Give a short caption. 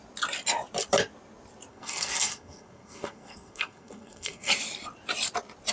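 Close-miked eating sounds: chewing with wet mouth clicks, and hands handling food and the cardboard takeout boxes, giving scattered sharp clicks and short rubbing rustles.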